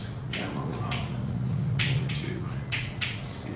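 Chalk writing on a blackboard: about ten short, irregular taps and scratches as strokes are laid down, over a steady low room hum.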